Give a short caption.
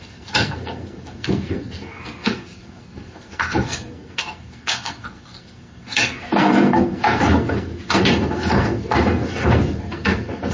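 Irregular metal clanks, knocks and scraping in clusters with pauses between, as the rear axle of a Polaris Scrambler ATV is worked and pried out of its spread bearing carrier.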